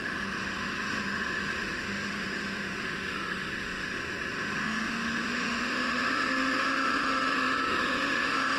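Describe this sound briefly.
Yamaha Apex RTX snowmobile's four-cylinder four-stroke engine running under throttle.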